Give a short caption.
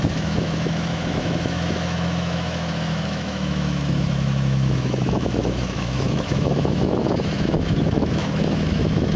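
A 1950s Chevrolet pickup truck's engine running at idle and low speed as the truck backs out of a driveway and pulls onto the street.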